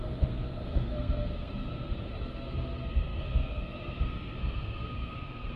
Tongluo Station, 苗栗縣銅鑼鄉 - In the station platform
In the station platform, Train arrived